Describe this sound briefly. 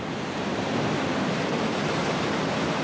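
Small waves washing onto a sandy beach.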